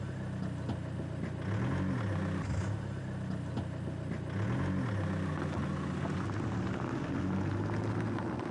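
Car engine running as the car pulls away, its note rising and falling briefly twice.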